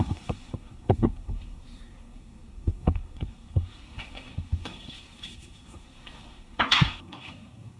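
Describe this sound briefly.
Scattered knocks and clicks of small objects handled on a glass tabletop: a small jar, a cup and drinking glasses.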